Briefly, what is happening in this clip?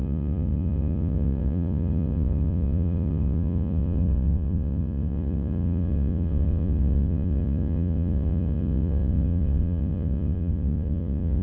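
Airbus A320's CFM56 turbofan engines at takeoff power, heard from inside the cabin: a whine that has just risen in pitch holds as a steady set of tones over a heavy low rumble.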